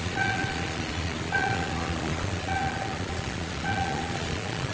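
Railway level-crossing warning alarm beeping, a steady half-second tone about once a second, five times, while a train rolls across with a low steady rumble of the train and waiting traffic.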